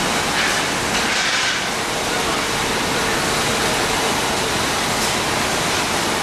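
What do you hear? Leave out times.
Textile loop steamer running normally: a steady loud hissing machine noise.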